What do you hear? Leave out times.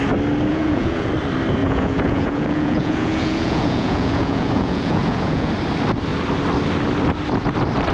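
Engines idling low in slow city traffic, with a few short horn beeps.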